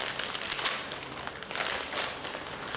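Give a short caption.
Plastic poly mailer bag crinkling and rustling in irregular bursts as it is handled and opened.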